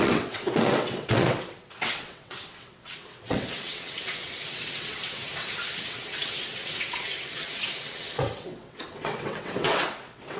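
Kitchen tap running for about five seconds, starting about three seconds in, as hands are rinsed under it. Short knocks and clatter come before and after, and paper towel is pulled off the roll near the end.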